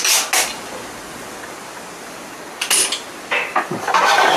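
Sharp clicks and knocks of desoldering tools and a circuit board being handled on a workbench: three quick clicks right at the start, a single sharp click about three seconds in, then a cluster of clicks and rustling near the end.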